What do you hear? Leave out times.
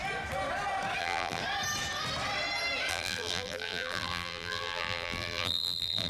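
Indoor gym sounds of a youth basketball game: spectators and players shouting and cheering without clear words, and a basketball bouncing on the hardwood floor.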